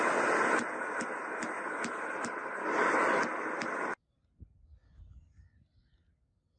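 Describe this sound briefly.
Red-hot steel bar being hammered on a block anvil.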